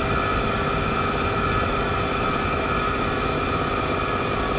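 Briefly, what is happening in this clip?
Steady traffic and road noise picked up by a camera mounted on the outside of a car.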